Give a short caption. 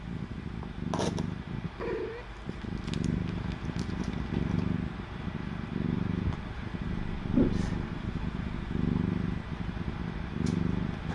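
Mother cat purring while her kittens nurse.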